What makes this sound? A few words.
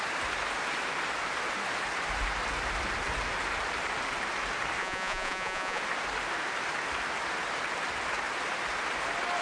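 audience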